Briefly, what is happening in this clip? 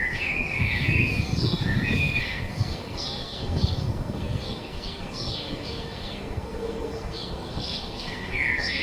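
Small birds chirping.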